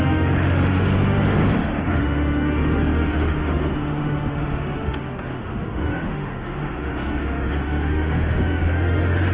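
Motorcycle engine running along at road speed under steady road and wind noise, easing off about five and a half seconds in as the bike takes a bend and then pulling again.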